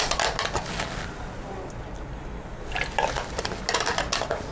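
Plastic water bottle being handled: quick clusters of crackles and clicks in two bursts, one at the start and another about three seconds in.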